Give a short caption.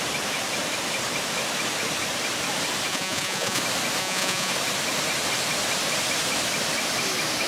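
Steady rush of water from a river and waterfall, an even hiss with no breaks, with a faint, quick repeated high chirp running over it.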